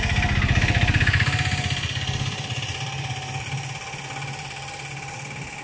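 A motor engine running with a fast even beat, growing louder for about two seconds and then fading away, as a vehicle passes by.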